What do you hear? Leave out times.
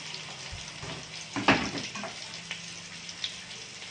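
Sliced shallots, garlic and chili sizzling in oil in a wok.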